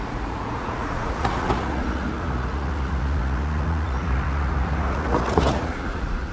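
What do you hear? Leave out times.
City street traffic.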